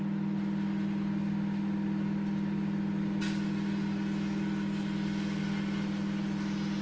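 Kenwood microwave oven running: a steady hum, with one faint click about three seconds in.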